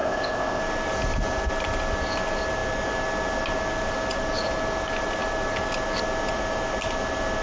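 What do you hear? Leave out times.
Typing on a computer keyboard: scattered, faint key clicks.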